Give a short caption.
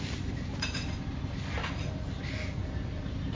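Steel shovels scraping and digging into loose dirt, a few separate scrapes standing out, over a steady low rumble.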